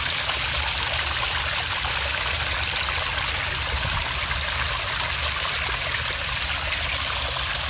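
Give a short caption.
Pondless waterfall: water spilling steadily down stacked flat stone ledges in a continuous trickling, splashing rush.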